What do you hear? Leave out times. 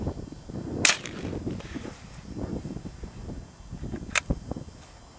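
Gunshots from a small-bore rifle, most likely a .22 bolt-action.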